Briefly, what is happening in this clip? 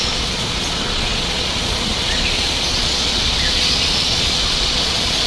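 Insects droning steadily.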